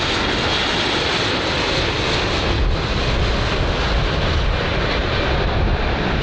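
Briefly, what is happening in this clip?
Airbus A400M Atlas's four turboprop engines and eight-bladed propellers running loud as the transport flies low past, with a deep rumble under a high whine that slides down in pitch.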